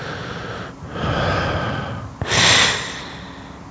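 A man's breathing close to a microphone: a faint breath about a second in, then a louder, short breath about two and a half seconds in, with near silence around them.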